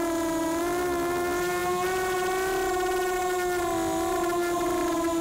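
ImmersionRC Vortex 285 FPV racing quadcopter's motors and propellers whining loudly right by the onboard camera: a steady, many-toned hum whose pitch wavers slightly up and down with the throttle.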